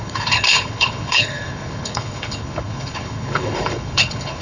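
A few light clinks of cutlery against a dish or pot, sharp taps with a brief ring, the two loudest about a second apart early on and a fainter one near the end.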